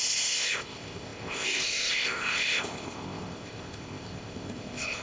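Leopard cub calling: three harsh, high cries. The first breaks off just under a second in, the second is longer and rises then falls in pitch, and a short third one comes near the end.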